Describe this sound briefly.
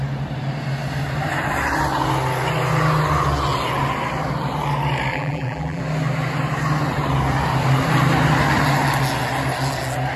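A pack of Ministox, small Mini-based racing cars, lapping a shale oval with their engines droning together.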